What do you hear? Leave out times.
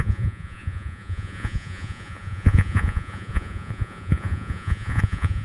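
Wind rushing and buffeting over a camera microphone during a parachute descent, a steady gusty rumble strongest in the low end.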